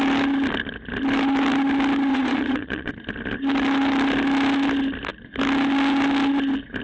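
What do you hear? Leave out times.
Mountain bike rattling and clicking over a gravel dirt road with wind rush.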